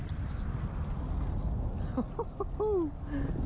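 Wind buffeting a camera microphone as a steady low rumble, broken about two seconds in by a brief laughing exclamation of a few syllables ending in a falling 'oh'.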